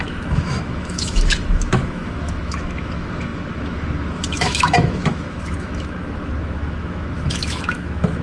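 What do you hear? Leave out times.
White vinegar poured from a gallon plastic jug into a measuring cup and tipped into a metal pot.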